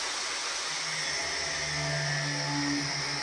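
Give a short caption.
A brush sweeps steel chips off a drilled plate in about six quick strokes.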